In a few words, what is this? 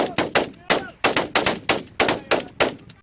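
gunfire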